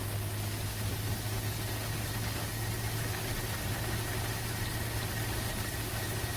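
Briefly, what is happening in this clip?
Cabin noise inside a Better.bike PEBL pedal-electric vehicle driving on a wet road in rain: a steady low hum under an even hiss of rain and wet tyres, with a faint high whine.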